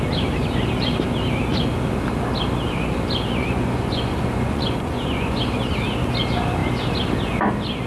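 Songbirds singing, a steady run of short high falling chirps about two a second, over a low steady background rumble. A single sharp knock near the end.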